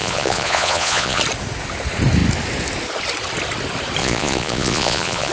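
Small waves lapping and splashing at a lake shore, with wind buffeting the microphone and one stronger gust about two seconds in.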